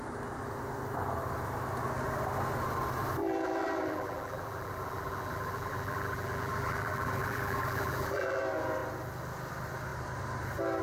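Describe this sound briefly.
Horn of an approaching train, still out of sight, sounding about five separate blasts for a grade crossing over a steady low rumble.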